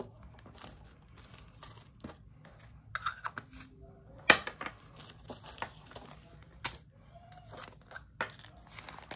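Small resealable plastic bags crinkling and rustling as they are handled, with scattered light clicks and taps; the sharpest click comes about four and a half seconds in.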